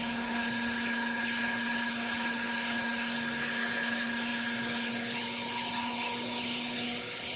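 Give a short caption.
Hydraulic power unit of a vertical baler, electric motor and pump, running under load as the ram presses used clothing down: a steady whine over a broad hiss.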